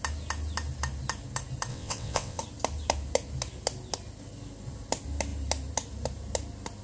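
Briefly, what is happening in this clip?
Cake batter being stirred by hand in a mixing bowl.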